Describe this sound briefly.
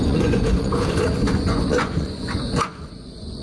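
Nottingham Express Transit tram approaching and running past on street track: a steady rumble of wheels on rail under a high whine.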